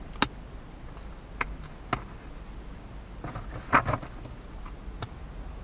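Thin plywood model-kit sheets being handled: scattered light clicks and taps as the wooden sheets and parts knock together, with a short flurry of clicks and rustling about three and a half seconds in as the sheets are laid down.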